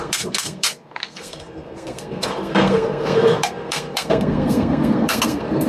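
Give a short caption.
Hammer blows on galvanized sheet steel, in quick strings of sharp ringing strikes, as a bucket body is shaped over a steel stake.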